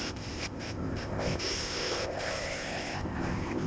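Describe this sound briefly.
Motocross bike engine heard from the rider's helmet camera, revving up and down through the gears with its pitch rising and falling again and again, over a constant rush of noise and other dirt bikes.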